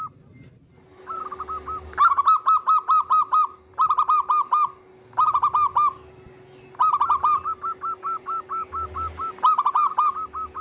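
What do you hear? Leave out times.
Local zebra dove (perkutut) cooing, a bird kept for its big voice.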